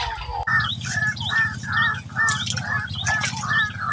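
A bird calling over and over, the same short note repeated about two to three times a second, starting about two-thirds of a second in. A low steady rumble runs beneath it.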